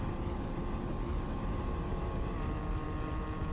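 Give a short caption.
High-performance car engine under full-throttle acceleration, its pitch climbing through each gear and dropping back at every upshift, the gears lasting longer as speed builds. Heard from inside the cabin.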